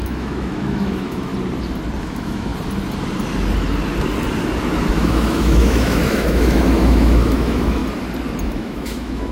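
A motor vehicle passing by with a low rumble and tyre hiss, growing louder to a peak about six seconds in, then fading.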